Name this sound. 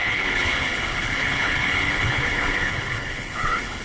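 paramotor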